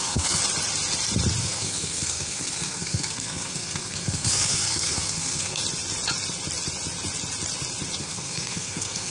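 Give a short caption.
Marinated chicken pieces deep-frying in hot oil in an aluminium kadai.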